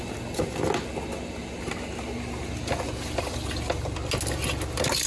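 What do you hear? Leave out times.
Steady low motor hum under scattered clicks and knocks.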